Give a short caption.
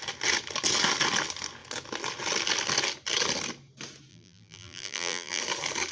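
Cardboard cornstarch box being torn and peeled off a solid block of cornstarch.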